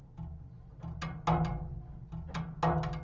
drizzle. rain pipe on the closed school. magnetic contact microphones